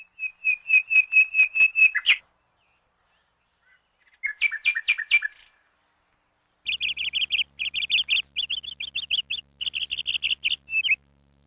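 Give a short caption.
Caged pet finches and parakeets chirping in short bouts of quick, high, repeated notes with silent gaps between, starting and stopping abruptly.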